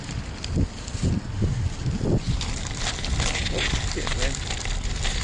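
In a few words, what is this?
wind noise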